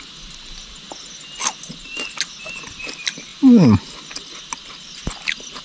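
A person chewing a woodworm larva: a run of sharp crunching clicks over a steady high chirring of crickets. About three and a half seconds in, a short falling vocal "mm".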